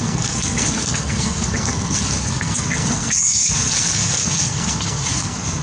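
A macaque gives one short, high-pitched scream about three seconds in, over a steady low rumble and faint scattered clicks.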